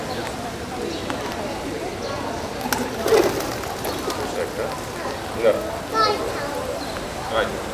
Mannheim, Deutschland - Statue de Wolfgang Heribert von Dalberg
Stadt, Menschen, Restaurants, Vögel, Wasser, Flugzeug, Urban